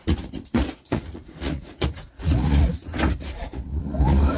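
A few short knocks and rubbing sounds, then the spin bike's wheel starts turning the 3 kW e-bike hub motor: a low whirring that builds, with a rising whine coming in near the end as it spins up.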